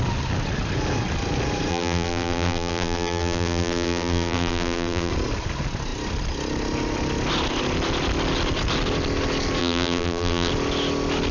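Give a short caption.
Rental go-kart engine running hard on board, its note dropping away a few times and climbing again as the throttle is lifted and reapplied, with other karts running close by.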